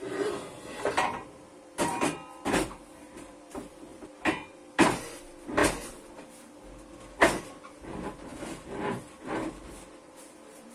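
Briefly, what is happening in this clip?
Steel parts being handled and set down on a workbench: about a dozen irregular clanks and knocks, a few with a short metallic ring.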